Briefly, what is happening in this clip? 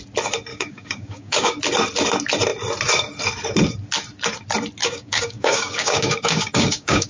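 Old Victorian beater working cooked apple pulp through a wire-mesh sieve: rapid, uneven tapping and clicking as it strikes and rubs the mesh.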